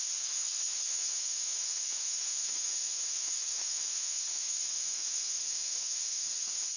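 Stovetop pressure cooker letting off a loud, steady hiss of steam through its weight valve: one of the cooker's 'whistles', the sign that it has come up to pressure. The hiss fades out near the end.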